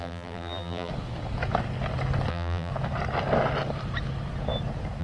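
Solid-axle-swapped 2002 Nissan Frontier's engine running steadily at low revs as the truck crawls over rock, with scattered sharp clicks and crunches of rocks under the tyres.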